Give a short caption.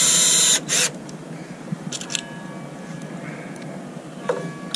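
Cordless drill-driver driving screws through metal strap brackets into a plywood form.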